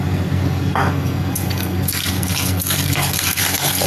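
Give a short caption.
A hand beating thick gram-flour pakora batter with chopped onion in a glass bowl.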